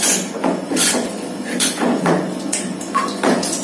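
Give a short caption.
Old plastic water tap being twisted off a wall pipe by hand: a string of irregular sharp clicks and knocks as it is handled and turned.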